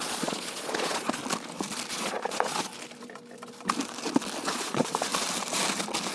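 Crumpled packing paper rustling and crinkling as hands dig through a corrugated cardboard shipping box, with scrapes and small knocks against the boxes inside. It eases off briefly about three seconds in.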